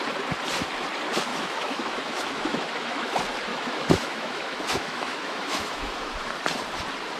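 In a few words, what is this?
footsteps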